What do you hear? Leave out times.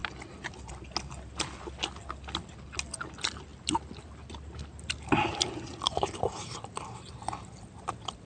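Close-up eating sounds of a man chewing a mouthful of rice and pork belly curry eaten by hand, with many short wet clicks of the mouth.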